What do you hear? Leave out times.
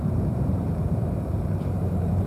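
Steady low rumble with a constant hum, like a motor running, and a few faint short clicks.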